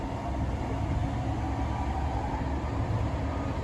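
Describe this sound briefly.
Running noise inside a Saitama Railway 2000 series train: a steady rumble of wheels and bogies on the track.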